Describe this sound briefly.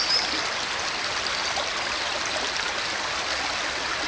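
Steady rushing water noise.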